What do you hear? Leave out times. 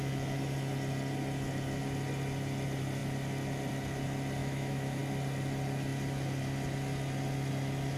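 Outboard motor running at a steady, constant speed while pushing a small wooden boat, a loud even hum that neither rises nor falls.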